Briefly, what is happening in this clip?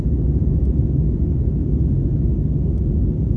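Airbus A320neo cabin noise heard from a window seat during the climb after takeoff: a steady, deep rumble of engines and airflow.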